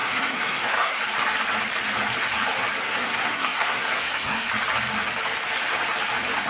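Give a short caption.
Talakitok (trevally) fish deep-frying in a wok of hot oil, with a steady, even sizzle that does not let up.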